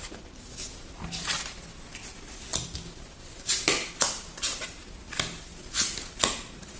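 Lenormand cards being slid off a deck and laid down on a cloth-covered table: about a dozen short papery swishes and light taps at irregular spacing, with a soft thump near the end.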